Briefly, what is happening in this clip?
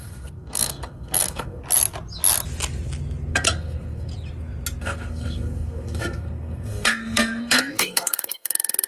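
Hand-tool and cordless-drill work on a pit-bike wheel: scattered clicks from a ratcheting wrench on the axle nut.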